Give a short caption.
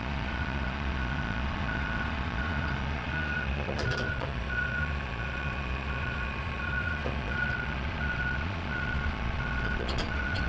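Backup alarm beeping steadily at an even pace over a heavy diesel engine running, as a John Deere 3156G tracked log loader travels along a lowbed trailer deck; a few short knocks sound along the way.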